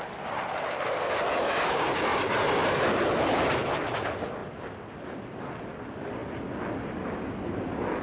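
USAF Thunderbirds F-16 Fighting Falcon jet engines rushing past low overhead. The noise builds to its loudest about one and a half to three and a half seconds in, then fades as the jet pulls away.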